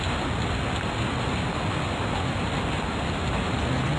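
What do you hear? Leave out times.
Steady, even hiss of background noise, unchanging throughout.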